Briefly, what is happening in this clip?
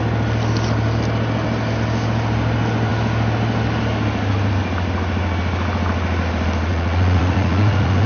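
Diesel engine of a Komatsu GD505A motor grader running steadily under work.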